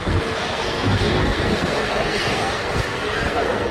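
Steady outdoor street ambience, a continuous noise bed of distant traffic, with faint voices of people standing close by.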